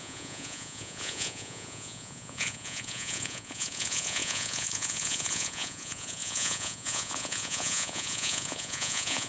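Plastic grafting tape and sheet crinkling and rustling in the hands as they are wrapped and tied around the grafted seedling stems, starting about two seconds in and thickening into dense irregular crackling.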